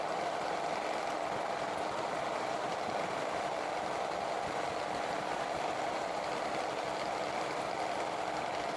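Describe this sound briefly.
Steady engine noise of vehicles moving slowly along a road, holding an even level with no sudden events.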